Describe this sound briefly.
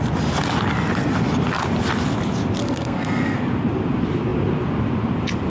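Steady outdoor background rumble with a few light clicks and rustles as a spiral notebook is handled and brought into view.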